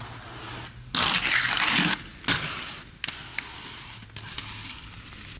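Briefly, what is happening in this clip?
Inline skate wheels rolling on hard ground, with sharp clacks of landings and impacts. The recording changes abruptly several times, in a series of short clips.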